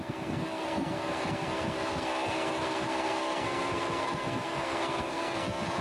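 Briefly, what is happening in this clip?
Towboat's engine running steadily while pulling a tube, with a rushing of wind and wake water over it; the engine's pitch shifts slightly a couple of times.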